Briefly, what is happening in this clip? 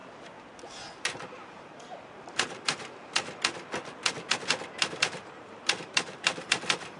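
Manual portable typewriter being typed on: runs of sharp key strikes.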